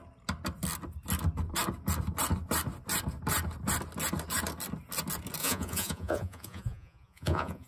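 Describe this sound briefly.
Hand ratchet clicking in quick runs as the bolts holding the fuel pump assembly into the fuel tank are backed out, with metal-on-metal rasping.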